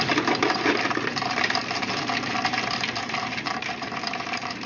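Push-button ice dispenser running, its motor humming steadily while ice cubes clatter down into a plastic-lined ice bucket.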